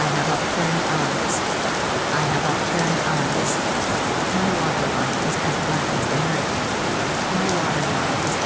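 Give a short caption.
Steady recorded rain, an even hiss with faint scattered drips, used as the masking track of a subliminal. Beneath it runs a low, broken murmur that fits buried spoken affirmations.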